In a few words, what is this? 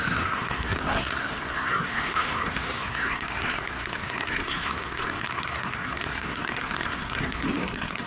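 whistle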